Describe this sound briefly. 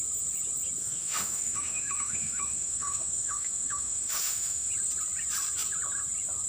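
Rural ambience: a steady high-pitched drone of insects with many short, repeated bird chirps over it, and a few sharp clicks here and there.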